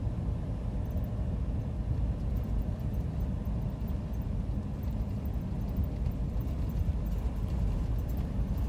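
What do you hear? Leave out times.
Semi truck cab at highway speed: steady engine drone and road noise, heard from inside the cab.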